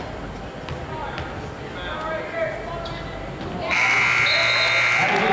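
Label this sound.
buzzer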